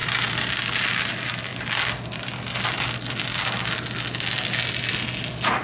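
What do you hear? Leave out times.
Clear PET DTF transfer film being peeled off a cooled heat-pressed print on a fleece hoodie.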